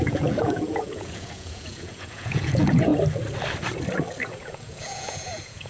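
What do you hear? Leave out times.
Scuba diver's exhaled bubbles from the regulator, heard underwater.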